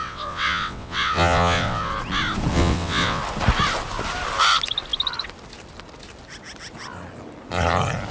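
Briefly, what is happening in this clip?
Eagles giving repeated harsh cries while fighting a coyote over a carcass.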